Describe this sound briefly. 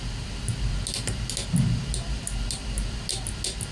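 Small tactile push buttons on a breadboard pressed and released by fingers: a faint, irregular string of sharp clicks.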